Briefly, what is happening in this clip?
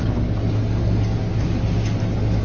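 Metal serving utensils clinking and scraping against a pan and a plate as spaghetti is served, a scatter of light clicks.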